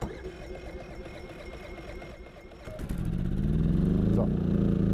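EcoFlow Smart Generator's petrol/LPG dual-fuel engine being electric-started on bottled gas with air still in the gas line. It cranks for about three seconds, catches, rises in pitch and settles into steady running.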